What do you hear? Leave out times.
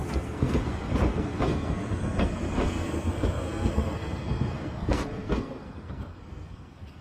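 413/455-series electric train rolling slowly over the track, its wheels clicking irregularly over rail joints, growing steadily fainter as it moves away.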